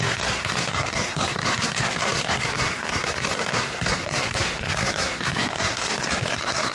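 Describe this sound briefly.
A 130-shot Z-pattern fireworks cake firing: a rapid, unbroken stream of launch pops and bursts.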